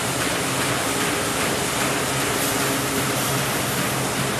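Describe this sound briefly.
NWFD-350 automatic high-speed square-bottom paper bag machine running at production speed: a loud, steady mechanical clatter and hum.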